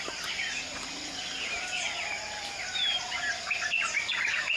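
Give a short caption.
Night-time chorus of wild creatures.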